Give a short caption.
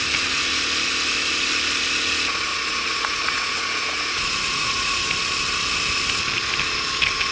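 Honda Super Cub 50's small four-stroke single-cylinder engine running while riding, under a steady high hiss.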